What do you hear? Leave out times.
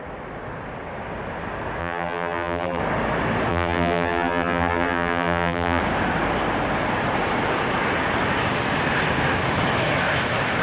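Boeing 777 jet airliner on approach with landing gear down, passing overhead.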